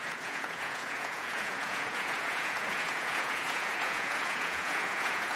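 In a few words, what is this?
applause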